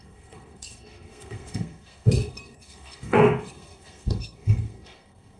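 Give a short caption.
A ceramic plate and a metal fork knocking and clinking as the plate is picked up off the table and handled: about five short knocks.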